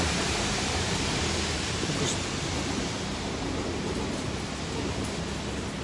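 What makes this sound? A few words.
background noise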